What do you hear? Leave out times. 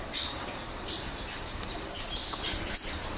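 Small pet bird giving short, high chirps scattered through, with faint clicks in between.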